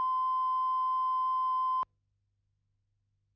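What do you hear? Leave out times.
Broadcast line-up test tone.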